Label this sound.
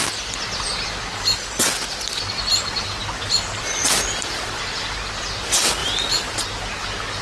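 twigs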